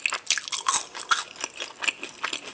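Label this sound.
chewing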